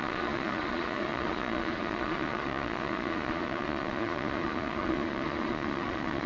Boil water (Electric kettle)
The water boil in the electric kettle.
water, Bubble, Boil